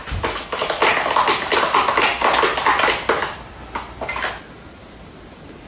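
A spoon stirring and scraping jam in a bowl: a rapid run of small clicks and taps for about three seconds, then a couple more as jam is scooped out.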